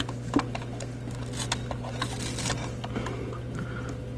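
Small clicks and light scraping of a plastic pry tool working under an adhesive glide pad on the plastic underside of a Logitech G602 mouse, over a steady low hum.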